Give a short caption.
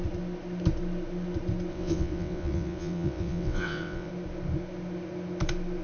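Scattered faint keystrokes on a computer keyboard and mouse clicks, over a steady low hum.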